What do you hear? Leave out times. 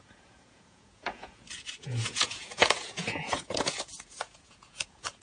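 Paper being folded and creased by hand.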